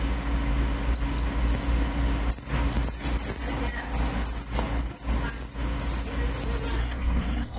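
Homemade mouth-blown squirrel call giving a rapid series of shrill, very high squeaks that fall in pitch, about two a second. The squeaks start about half a second in and imitate a squirrel's call.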